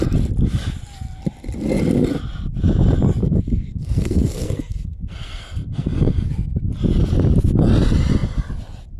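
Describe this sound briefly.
A heavy granite headstone being pushed and slid back onto its base: irregular low scraping and knocking of stone on stone and dirt, with the strained breathing and grunts of the man doing it.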